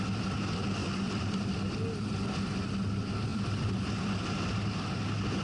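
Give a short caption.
Vehicle driving steadily on a paved road: constant engine hum and tyre-on-road noise.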